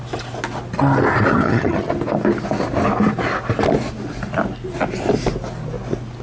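Handling noise of a BlackBerry PlayBook tablet and its soft slip case: rubbing and rustling, loudest about a second in, with scattered light knocks.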